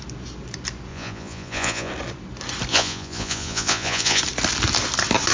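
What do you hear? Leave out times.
Cellophane shrink wrap being torn and peeled off a cardboard box of trading cards. A few light taps and rustles come first.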